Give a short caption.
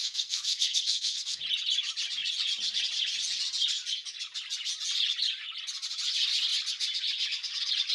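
A busy aviary colony of budgerigars and zebra finches chirping and chattering without pause.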